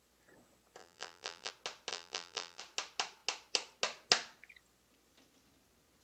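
Claw hammer driving a small tack nail into a wooden stretcher frame: about fifteen quick, light taps, four or five a second, growing louder, with the last tap the hardest.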